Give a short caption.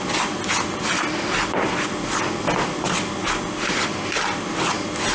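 Fork and wooden spoon mashing steamed pumpkin into a flour, sugar and butter mixture in a mixing bowl.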